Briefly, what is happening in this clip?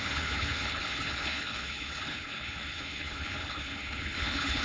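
Snowmobile engine running as the sled travels along the trail.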